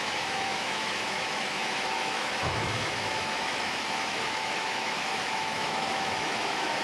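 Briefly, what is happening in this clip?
Optical-fibre drop-cable production machinery running: a steady whirring hiss with a constant high whine.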